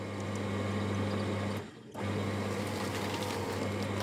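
Electric paper shredder running and cutting through junk mail: a steady motor hum with the rough rasp of paper being shredded. The motor stops briefly about two seconds in, then starts again.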